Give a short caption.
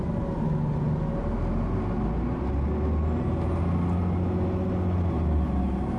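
Transbus Trident bus with its Cummins ISCe diesel and Voith D851.3E automatic gearbox running under way, heard inside the bus.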